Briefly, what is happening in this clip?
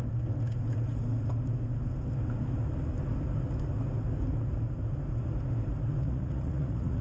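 Steady wind rush on the microphone and tyre roar from road bicycles riding at speed in a tight race pack, a constant low rumble.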